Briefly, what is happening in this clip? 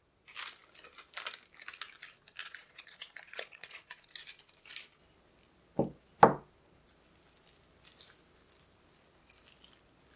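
Hands working chocolate tart dough on baking paper: soft brushing of flour across the dough and rustling and peeling of the paper.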